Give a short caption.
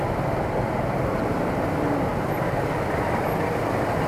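Motorcycle engine pulling a tuk-tuk trailer, running steadily at low speed, with tyre noise and surrounding street traffic.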